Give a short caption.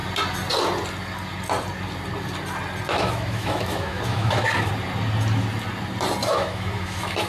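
A metal spatula scraping and knocking against a metal karahi as thick semolina halwa is stirred and mixed.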